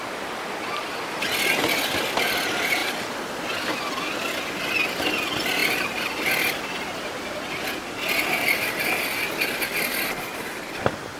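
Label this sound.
RC car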